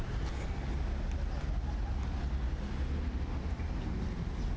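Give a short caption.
Street traffic noise: a loud, steady low rumble of passing vehicles.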